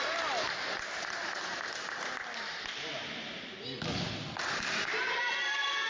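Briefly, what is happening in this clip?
Voices echoing in a school gym during a volleyball match.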